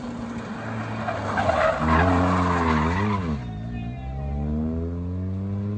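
Rally car engines at full effort through a hairpin: a burst of tyre noise, then the engine revving up and down as the car brakes and turns. After that, a car accelerates away with its engine pitch climbing steadily.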